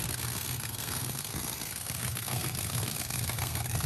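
Cammed 4.8-litre LS V8 running steadily through open headers, warming up just after being restarted, not yet up to temperature.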